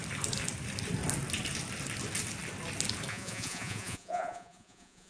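Rain pattering steadily with scattered drop ticks, cutting off suddenly about four seconds in. Just after, a dog gives one short yip.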